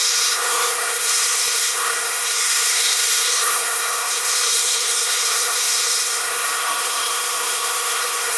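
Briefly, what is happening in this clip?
Belt grinder running with a steady whine while a forged 5160 steel knife blade is ground on the belt in repeated passes. A harsh grinding hiss comes and goes with each stretch of contact, and the motor's whine dips briefly in pitch each time the steel is pressed to the belt.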